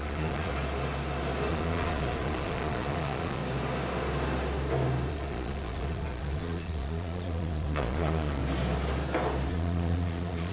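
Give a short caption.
Boeing 777F freighter's twin GE90 turbofans at takeoff thrust, a steady low jet roar as the aircraft climbs away after liftoff.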